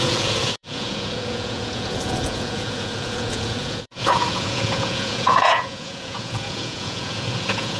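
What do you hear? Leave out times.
Salted mackerel frying in hot oil in a wok.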